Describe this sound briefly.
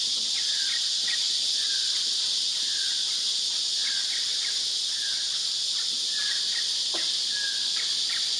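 Rainforest insect chorus, a steady high-pitched drone.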